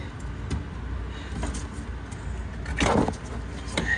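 Plastic wiring connector being worked loose and unplugged from the top of a fuel pump module: small clicks and handling noise, with a short clattering scrape about three seconds in and a brief squeak near the end.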